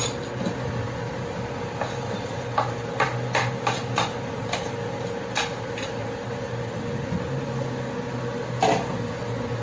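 Onion and tomato pieces tipped off a wooden chopping board into a steel pot of boiling pork broth: sharp knocks and taps as the pieces drop and the board meets the pot. There is a quick run of about five knocks in the middle and one louder knock near the end, over a steady hum.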